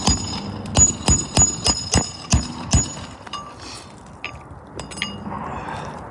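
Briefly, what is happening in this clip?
Hammer driving roofing nails into an asphalt shingle.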